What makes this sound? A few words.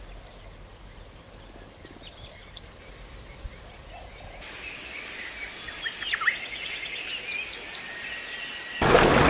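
birds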